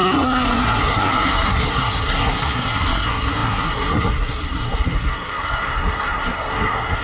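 Beta RR50 50cc two-stroke engine note falling in pitch as the throttle is closed and the bike slows. After about a second the note fades into a low rumble under wind noise on the microphone.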